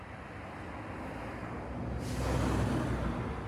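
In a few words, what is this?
garbage truck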